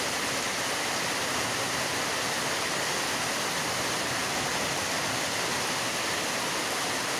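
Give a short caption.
Heavy rain pouring steadily onto a flooded street, a dense, even hiss.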